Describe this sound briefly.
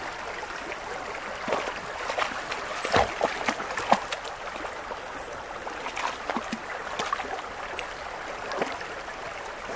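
Shallow stream running steadily over rocks.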